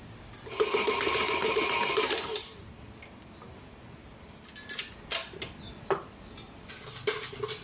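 KitchenAid Artisan stand mixer kneading wholemeal bread dough with its dough hook for about two seconds, then stopping. It is followed by scattered clicks and knocks of the stainless steel bowl and hook being handled.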